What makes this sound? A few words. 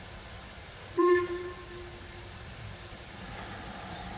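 train horn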